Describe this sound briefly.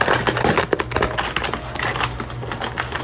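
Toiletries and makeup being handled and pushed into a small bag: irregular light clicks, knocks and crinkling of small containers and the bag.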